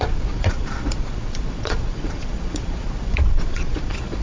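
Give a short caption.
Metal spoon and chopsticks clicking irregularly against a plate of black-bean-sauce rice, with chewing in between.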